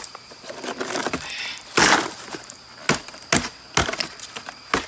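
Spent cardboard firework boxes and tubes being handled on gravel: a series of sharp knocks, six or so, with a longer scraping rustle about two seconds in.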